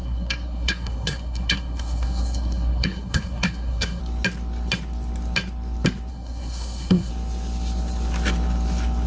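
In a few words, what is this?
ice tapping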